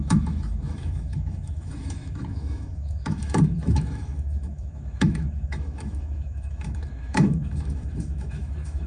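Rubber brake pedal pad being worked onto a steel brake pedal arm by hand: a handful of short sharp knocks and slaps of rubber against metal, the loudest near the end, over a steady low hum.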